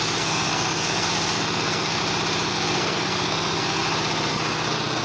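Small concrete hollow block making machine running, a loud, steady mechanical hum with a fast, even pulsing.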